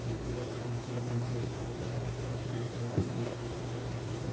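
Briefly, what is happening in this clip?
Mutton cooking in oil and its own juices in a pot, a steady sizzling hiss over a low steady hum, with a few faint ticks.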